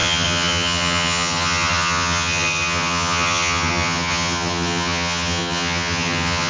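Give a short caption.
F/A-18 jet engines running loud on a carrier flight deck: a constant roar of exhaust noise under a turbine whine that slowly falls in pitch.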